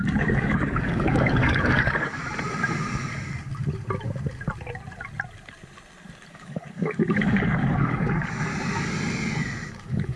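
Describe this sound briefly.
A scuba diver breathing underwater through a regulator.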